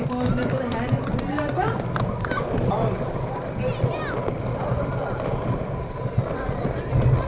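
Dog sled runners gliding over packed snow with a steady hiss, while spectators along the street shout and cheer. There are a few short clicks, and a high call comes about halfway through.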